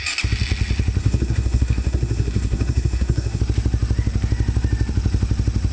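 Suzuki Raider 150's single-cylinder four-stroke engine starting: a short burst of cranking clatter, then it catches under half a second in and idles steadily with an even, rapid exhaust beat.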